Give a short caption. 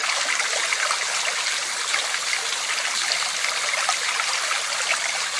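River current rippling and splashing steadily around a submerged fallen branch: an even, unbroken rush of water.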